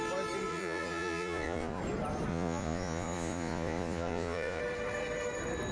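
Two long, steady vehicle horn blasts over continuous street and crowd noise: one held through the first couple of seconds, and a second, higher-pitched one starting near the end.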